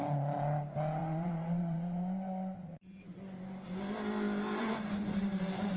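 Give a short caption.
Rally cars at speed, engines revving with the pitch rising and falling, in several short clips, each breaking off abruptly.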